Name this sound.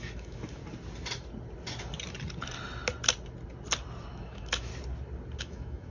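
craft tool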